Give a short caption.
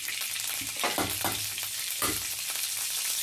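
Hot mustard oil sizzling in a pan as turmeric powder goes in, with a few knocks of a spoon stirring.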